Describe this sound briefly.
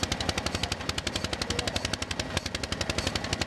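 Small single-cylinder stationary engine running, its exhaust a fast, even patter of sharp beats.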